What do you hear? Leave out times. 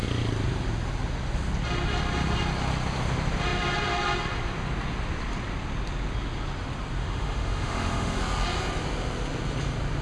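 Steady urban traffic noise from motorbikes and cars, a continuous low rumble.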